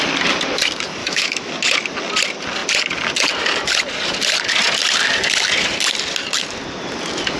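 Split ringal bamboo strips crackling and clicking as they are bent and woven into a basket: sharp, irregular clicks about twice a second over a steady rustle.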